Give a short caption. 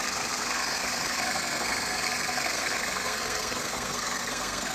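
Toyota 5S-FE 2.2-litre inline-four petrol engine idling steadily, heard up close in the open engine bay.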